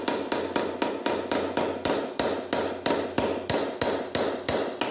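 Light, rapid hammer taps, about three to four a second, through a piece of wood held against the metal body of a Renault 1.5 dCi K9K diesel's EGR valve. The valve is stuck, and the taps are meant to shake it loose so it can be turned out.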